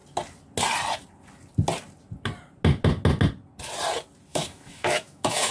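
A spoon stirring and mashing a thick, wet cottage-cheese, egg and sugar mixture in a ceramic bowl, in irregular scraping strokes. A little after two and a half seconds in comes a quick run of about five sharp clicks of the spoon against the bowl.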